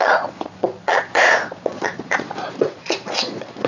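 A boy's breathy mouth noises close to the microphone: two short hissing puffs early on and a scatter of small clicks and pops, like a bit of beatboxing.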